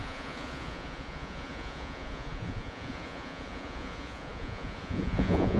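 Wind buffeting the microphone over a steady low rumble, with a stronger gust near the end.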